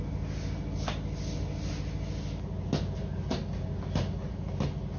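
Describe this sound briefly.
Cupboard doors being handled, with scattered knocks and clicks.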